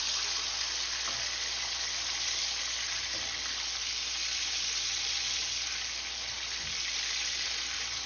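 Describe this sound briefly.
Slices of sweet ham sizzling as they fry in hot oil in a pan, with a few light clicks from the metal tongs turning them.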